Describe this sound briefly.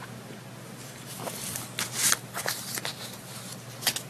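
A dog chewing on a bus pass: irregular crackling, crunching bites.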